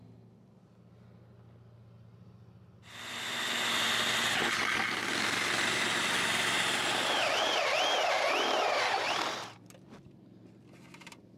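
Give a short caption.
Cordless drill with a step bit boring sensor holes through the car's rear bumper: two runs of high-speed whirring.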